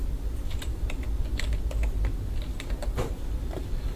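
Computer keyboard typing: a string of irregular key clicks, over a steady low hum.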